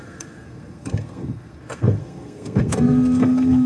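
Ford Fusion windscreen wipers running on new Bosch Aerotwin frameless blades, sweeping the glass with a few dull knocks, cleanly and with little noise. A steady electric motor hum sounds for about a second near the end.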